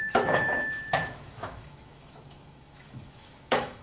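Spoon and pan sounds as ground-beef chili with beans is stirred in a pan on the stove. A metallic clink about a third of a second in rings on for about a second, a couple of softer knocks follow, and there is a sharp knock near the end.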